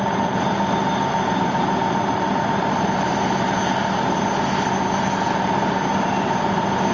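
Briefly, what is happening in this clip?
A fire engine's engine and pump running steadily at the fire ground, a constant loud drone with an unchanging whine over it.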